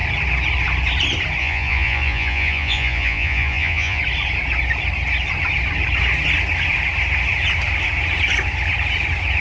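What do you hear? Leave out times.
A large flock of broiler chickens calling together: a steady, dense chatter of cheeps and clucks over a low steady hum.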